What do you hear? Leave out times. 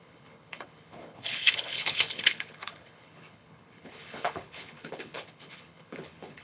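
A sheet of paper rustling as it is picked up and carried away with keys, coins and other small pocket items lying on it, in three bouts of rustling.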